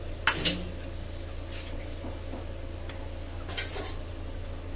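A metal ladle stirring through a thick coconut-milk curry in an aluminium wok, clinking and scraping against the pan a few times: once about half a second in, once near two seconds, and twice near four seconds. A steady low hum runs underneath.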